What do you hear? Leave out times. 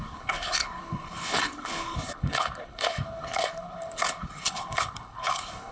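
A kitchen knife chopping green chili peppers on a wooden cutting board.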